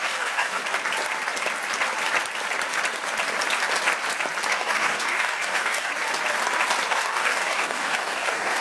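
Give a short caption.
Concert-hall audience applauding steadily, a dense even clapping.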